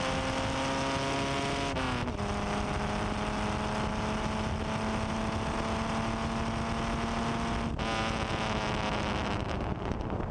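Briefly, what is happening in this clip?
Jaguar straight-six engine of an HW Alta-Jaguar racing car at full race pace, heard from the cockpit.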